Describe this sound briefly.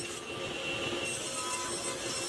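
A steady power-tool hum.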